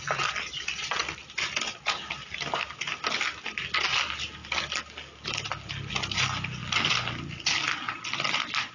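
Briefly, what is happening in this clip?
Footsteps in sandals crunching and scraping over broken debris and grit on a concrete floor at a steady walking pace, a continuous run of sharp clicks.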